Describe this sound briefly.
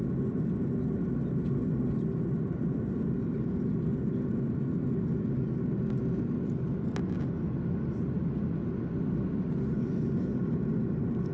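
Steady drone of an Airbus A330 in flight, heard from inside the passenger cabin.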